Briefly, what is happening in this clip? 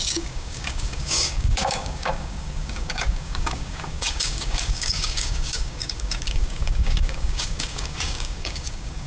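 Close handling noise: scattered clicks, taps and cloth rustle as the camera is moved about on its stand.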